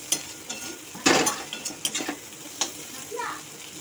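Metal spatula scraping and turning vegetables in a kadai (wok) in several separate strokes, the loudest about a second in, over a faint sizzle of frying.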